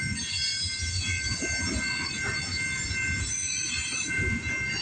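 Freight train cars rolling through a level crossing: steady high-pitched wheel squeal over a low, uneven rumble of wheels on the rails.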